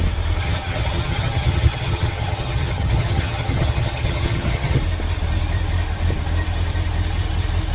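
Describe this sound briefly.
Honda CB1000SF's inline-four engine idling steadily, running on freshly changed oil.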